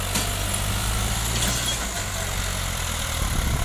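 New Holland 3600 TX tractor's three-cylinder diesel engine running steadily while pulling a rear-mounted implement; its note shifts about two seconds in and grows louder near the end as the tractor comes closer.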